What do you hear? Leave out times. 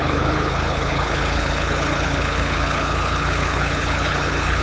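Kawasaki FH680V V-twin engine on a zero-turn riding mower running steadily after a complete rebuild.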